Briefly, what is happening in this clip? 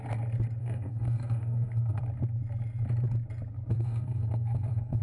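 Steady low rumble of wind and road vibration on a handlebar-mounted GoPro Hero 2 in its housing while a bicycle rolls along.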